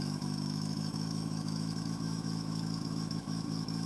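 Satoh S650G compact tractor engine running steadily.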